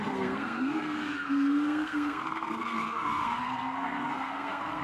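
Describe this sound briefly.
BMW E36 drift cars sliding sideways with their engines revving up and down and the tyres squealing.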